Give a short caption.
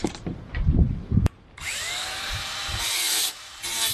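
Cordless jigsaw trimming the edge of a cured fiberglass panel: a few knocks and handling thumps.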